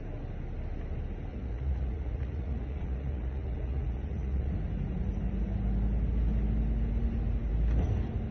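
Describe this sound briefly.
Double-decker bus running, heard from on board.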